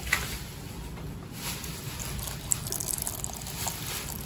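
Water poured in a thin stream from a glass into a blender jar onto garlic, candlenuts and whole spices: a faint, steady trickle.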